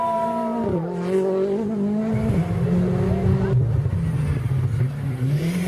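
Rally car engine running at high revs. Its pitch holds high, drops sharply about half a second in, then climbs again in steps.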